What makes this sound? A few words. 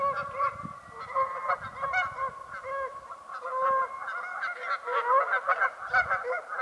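goose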